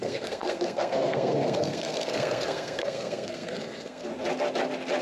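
Water spraying from a handheld shower-hose spray head and spattering against the side of a 4x4: an uneven hiss with scattered crackles, strongest in the first two seconds and easing off after.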